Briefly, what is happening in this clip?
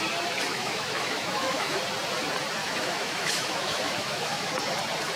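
Steady outdoor background hiss.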